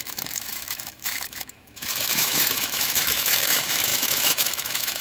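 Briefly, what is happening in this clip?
Aluminum foil crinkling and crumpling as hands fold and crimp the seam of a foil-wrapped rack of ribs to seal it tight.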